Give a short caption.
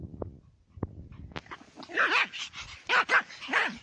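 Small dog barking.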